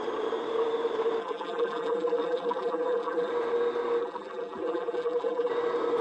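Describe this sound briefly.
Stand mixer motor running steadily as its paddle beats butter and sugar until light and fluffy.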